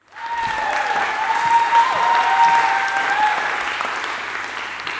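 Audience clapping and cheering, starting suddenly, with one long high cheer over it; the applause dies down toward the end.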